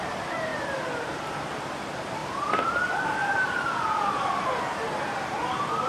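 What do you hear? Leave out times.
Emergency vehicle sirens wailing, several at once, their pitch slowly rising and falling in long sweeps.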